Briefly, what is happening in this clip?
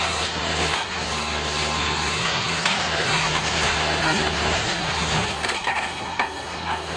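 Mini excavator's diesel engine running steadily, with repeated clanks and knocks from the machine working and tracking over the cut ground.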